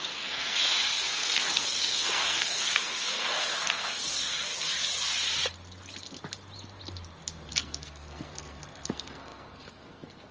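Water from a hose nozzle spraying onto a car's bodywork: a steady hiss that stops suddenly about five and a half seconds in. After it, quieter scattered drips and small ticks of water running off the wet panels.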